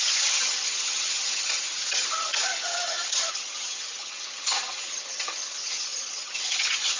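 A handful of sharp, irregularly spaced snaps and knocks of dry bamboo and twigs among leaf litter, with a quick cluster near the end, over a faint steady hiss. A faint short call sounds about three seconds in.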